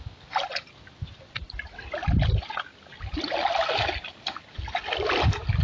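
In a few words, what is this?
water sloshing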